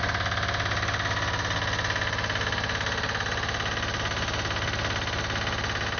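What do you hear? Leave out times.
Weber DVH 703-E walk-behind double-drum vibratory roller's small diesel engine running steadily.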